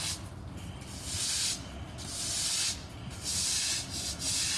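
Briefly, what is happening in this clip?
Push broom scrubbing across wet asphalt in repeated strokes, pushing water over the pavement.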